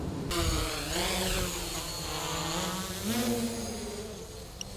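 Quadcopter with four Multistar 2213 980kv brushless motors on 9-inch nylon props flying, its motor and propeller whine swinging up and down in pitch as the throttle is worked, and growing fainter near the end. The motors are still pulling hard ten minutes into the flight on a 4S pack.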